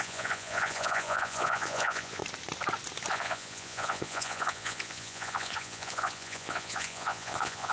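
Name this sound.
frog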